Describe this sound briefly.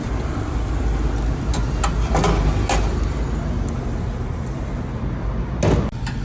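Metal tongs clicking against the steel grill grate of a charcoal oven: a few sharp clinks spread out.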